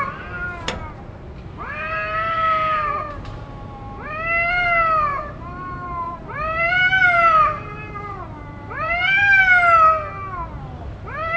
Tehran Province, Tehran, Yazdanniyaz, No., Iran - Street cats
14 October 2019, 18:34